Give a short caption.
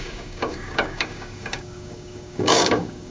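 Ratcheting wrench tightening the air fitting on the top plate of a helper air bag: a few light clicks.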